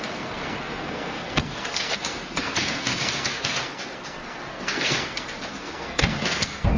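Scattered sharp knocks and thumps over a steady wash of noise in a large indoor airsoft arena. The loudest are two heavier thumps near the end.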